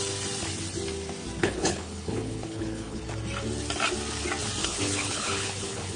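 Tempering of dried red chillies, shallots and curry leaves sizzling in hot oil in a clay kadai while a steel ladle stirs and scoops through it, with a few sharp scrapes about one and a half seconds in.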